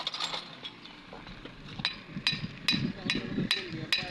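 Metal tool working on the cylinder head of a small air-cooled engine. After about two seconds of faint handling noise, sharp metallic clicks begin, evenly spaced at about two and a half a second, each ringing briefly.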